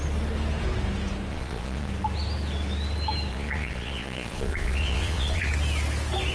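Steady rain with a low rumble beneath it; from about two seconds in, a bird calls over it with a run of quick whistled chirps that glide up and down.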